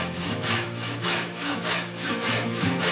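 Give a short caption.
IRWIN Jack hand saw cutting across a wooden board.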